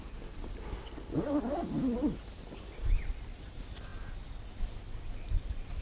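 A wavering animal call lasting about a second, about one and a half seconds in, over a steady high-pitched tone, with a couple of low thumps later on.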